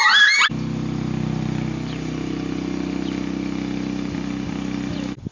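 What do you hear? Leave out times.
A crowded pen of golden retriever puppies yelping, whining and yipping all at once, many overlapping high cries.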